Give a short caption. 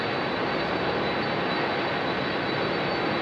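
Boeing 767-300ER jet engines running at low taxi power: a steady jet hum with a thin, high, even whine on top.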